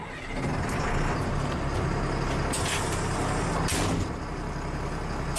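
The diesel engine of a 1996 LMTV military truck (Caterpillar 3116 turbo-diesel) starting about a third of half a second in and settling into a steady idle. A few short hisses come through over the engine.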